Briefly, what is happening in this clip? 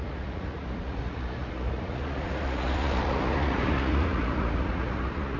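City street traffic.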